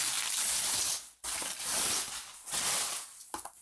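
Plastic packaging rustling and crinkling loudly in rough bursts as the drawing tablet is worked out of it. It dies down into softer crackles and a few clicks near the end.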